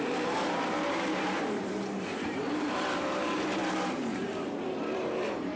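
Several wingless sprint car engines running on a dirt oval, their pitch rising and falling as the cars throttle through the turns.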